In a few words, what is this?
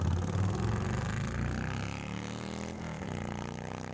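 motorcycle engine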